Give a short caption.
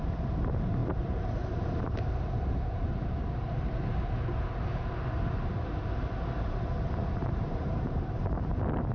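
Wind rushing over the microphone of a camera on a bicycle during a fast downhill descent, loud and steady, with a faint steady hum underneath.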